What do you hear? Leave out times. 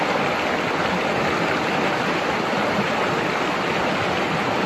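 Fast-flowing stream rushing over and around rocks: a steady, unbroken rush of water.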